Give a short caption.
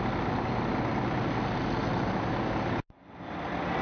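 Heavy equipment engines running steadily, the crane truck's engine among them.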